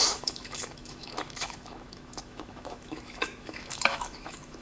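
A mouthful of instant black bean noodles slurped in off chopsticks right at the start, then soft wet chewing with small scattered mouth clicks.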